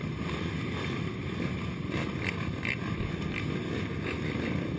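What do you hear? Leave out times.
Racing ATV engines idling together: the rider's own Suzuki LT-R450 and the many race quads lined up around it, a steady low engine rumble.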